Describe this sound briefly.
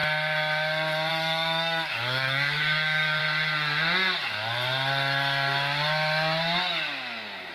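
Petrol chainsaw cutting into a tree trunk.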